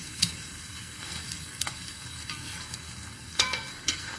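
Beef steaks sizzling gently in oil in a stainless steel pan over low induction heat, a steady faint hiss. A few sharp clicks of tongs against the pan are heard as the steaks are turned, one of them ringing briefly near the end.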